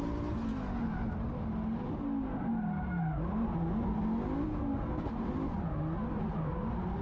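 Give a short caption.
Drift-built BMW E36 with a turbocharged Volvo engine swap, heard from inside the cabin, its engine note rising and falling over and over as the throttle is worked through the slides. Tyres squeal throughout.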